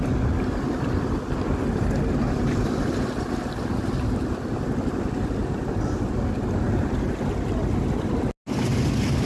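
Expedition cruise ship's engines and propellers running close by: a steady low rumble with a hum, over churning water and wind on the microphone. The sound cuts out for an instant about eight and a half seconds in and comes back louder.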